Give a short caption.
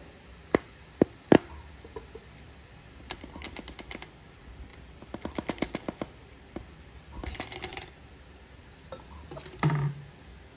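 A plastic bottle cap pressed and tapped onto soft potato-dough patties on a plate.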